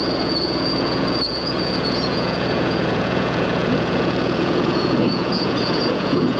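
Caterpillar crawler loader at work: its diesel engine is running and its steel tracks clank and squeal, a dense steady mechanical clatter with a high steady squeal over it, heard through old 8mm sound-film audio.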